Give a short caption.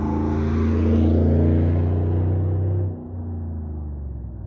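A GMC Sierra 1500's 5.3-litre V8 accelerates past through a Black Widow Neighbor Hater muffler, with nothing after the muffler.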